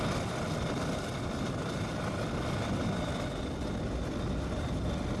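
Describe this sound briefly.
Motorcycle under way on a dirt road: engine running mixed with wind and road noise, a loud, steady rumble.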